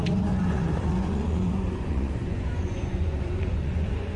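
Steady low rumble of motor vehicle road noise.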